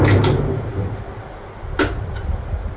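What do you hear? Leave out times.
Huwa Deluxe 65 washing machine turning its drum in the wash cycle.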